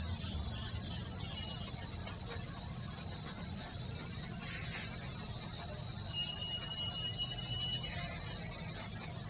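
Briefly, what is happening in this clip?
Steady, high-pitched insect chorus that drones on without a break.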